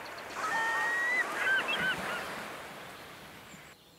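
Seabirds crying at a sea cliff: a few short calls, then a longer drawn-out cry, with more short calls around two seconds in. The calls fade out over the next couple of seconds.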